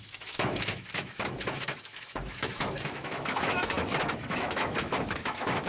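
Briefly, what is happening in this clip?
Hailstones pelting a car's windshield and body, heard from inside the car: a dense, rapid clatter of impacts.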